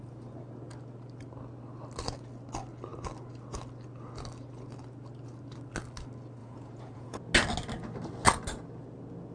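A person chewing and crunching dried bar snacks, with a run of short dry crunches and a few louder ones about three-quarters of the way through.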